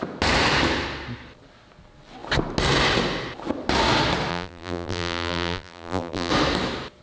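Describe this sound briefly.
Medicine ball (an 8 lb wall ball) thrown hard into a wall in repeated rotational throws.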